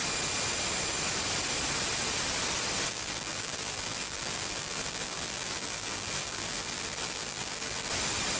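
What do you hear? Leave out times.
Loud, steady static hiss of analog video snow, the sound of a blank or signal-less stretch of an old video recording. Faint steady high whistles sit within the hiss.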